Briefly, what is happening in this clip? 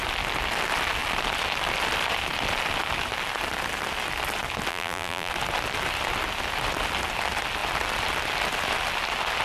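Heavy rain falling steadily, a dense even hiss with scattered sharper taps of single drops.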